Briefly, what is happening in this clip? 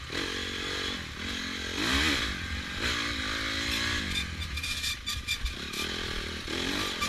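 Dirt bike engine ridden hard on a rough trail, revving up and dropping back over and over as the throttle is worked. Clattering and knocks from the bike over the bumps sound along with it.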